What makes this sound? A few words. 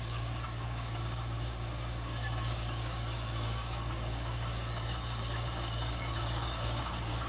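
bulldozer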